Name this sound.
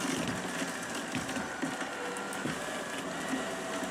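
winch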